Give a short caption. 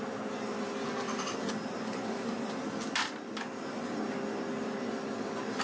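Makita cordless impact driver driving screws into wood in several short bursts, over a steady machine hum.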